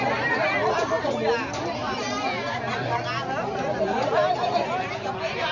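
Chatter of a packed crowd, many voices talking over one another close around, with a low steady hum underneath.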